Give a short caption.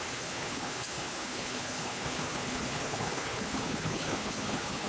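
Steady sizzle of meat and vegetables frying on a teppanyaki steel griddle.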